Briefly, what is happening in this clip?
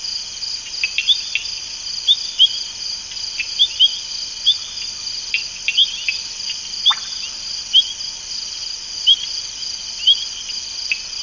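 Night chorus of insects and frogs: a steady high insect trill, with short chirps and quick falling calls scattered throughout.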